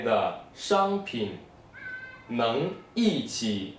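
A man speaking Mandarin in a small room, with a brief high, steady tone about halfway through.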